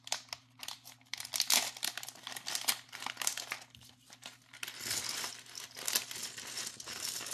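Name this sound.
plastic bag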